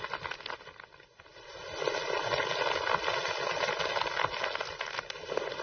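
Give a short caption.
Footsteps of a group of people walking across a hard stone floor.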